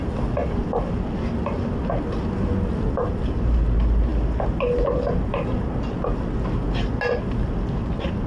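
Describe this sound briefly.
Wooden spoon stirring onions in a pot, knocking and scraping against the pot's sides and bottom at an irregular pace, some knocks with a brief ring.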